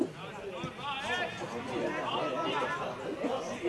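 Several overlapping voices talking and calling out at once, with a short knock about a fifth of a second in and another near the end.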